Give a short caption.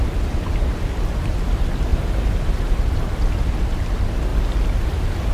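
Whitewater river rushing over boulders below a waterfall: a steady, unbroken noise of water, heaviest in the low end.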